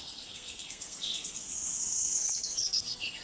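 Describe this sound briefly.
Many small birds singing and chirping at once, high overlapping calls that come and go throughout.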